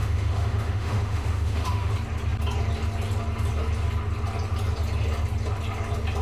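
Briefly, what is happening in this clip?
Toilet water running steadily, with a constant low hum underneath and irregular short scrubbing strokes as the toilet bowl is brushed.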